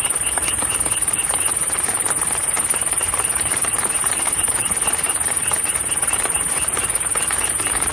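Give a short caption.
Crickets chirring: a loud steady high-pitched trill.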